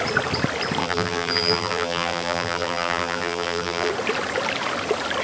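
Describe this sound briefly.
Water flowing steadily over a small waterfall, a continuous splashing rush.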